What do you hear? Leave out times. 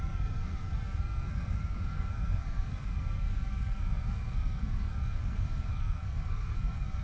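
Steady rush of wind and the faint whine of the Skyhunter FPV plane's electric motor, heard through its onboard video-link audio.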